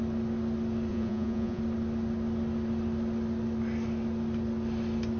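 Steady electrical hum with two constant tones over an even hiss, a background drone that does not change.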